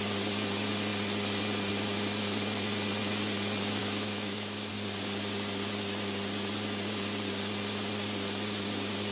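Steady hiss with an even low hum underneath, easing slightly about halfway through.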